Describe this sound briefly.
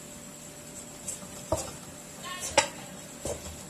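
A few light, irregular knocks and clicks as hands work crumbly pie dough in a stainless steel mixing bowl.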